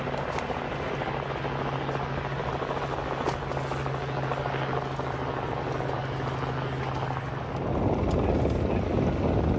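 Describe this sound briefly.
Steady low engine drone with an even hum.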